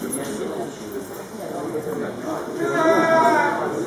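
Indistinct voices talking in a large, echoing hall, with one voice calling out in a long, drawn-out tone near the end.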